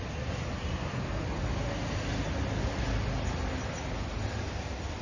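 Steady city road traffic noise with a low rumble.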